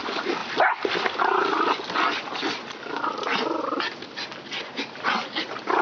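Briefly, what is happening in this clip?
Small dogs whining and yipping in several bursts, over water splashing in a small inflatable pool as a dog swims.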